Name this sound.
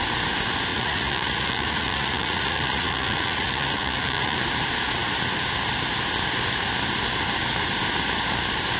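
radio static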